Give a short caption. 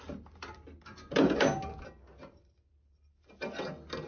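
Hands working inside a gas furnace cabinet to fit a new hot surface ignitor: scattered clicks, taps and rubbing of metal parts and wiring.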